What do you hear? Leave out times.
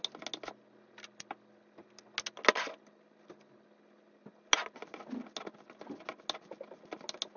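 Kitchen handling sounds: a wooden pestle tapping and clinking against a glass mixing bowl while cooked taro is mashed, in irregular sharp knocks with softer scraping between them.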